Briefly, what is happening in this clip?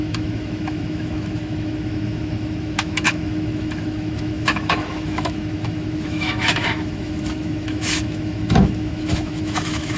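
Plastic petri dishes knocking and clicking as they are handled and set down, about three sharp knocks spread out with some rustling of tissue paper between them, over a steady low hum.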